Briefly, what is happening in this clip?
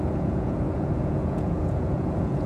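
Steady cabin noise of a Boeing 737-800 airliner in flight: the rush of airflow over the fuselage and the low hum of its CFM56 turbofan engines, with a couple of steady tones.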